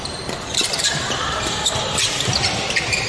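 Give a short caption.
Badminton doubles rally on a wooden court: rackets striking the shuttlecock and sports shoes squeaking on the floor in quick, irregular bursts, echoing in a large hall.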